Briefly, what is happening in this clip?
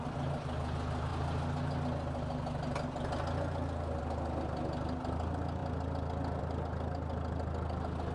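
Old farm tractor's engine running steadily, heard close up from the driver's seat as the tractor is driven.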